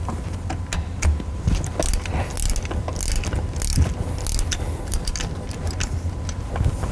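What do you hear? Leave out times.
Hand ratchet with a 13 mm socket clicking in short, irregular runs as the shifter's hold-down bolts are backed out of the T5 transmission, with metal tools and bolts clinking now and then.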